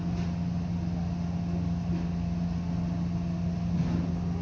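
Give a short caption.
Steady low machine hum, with a few faint clicks.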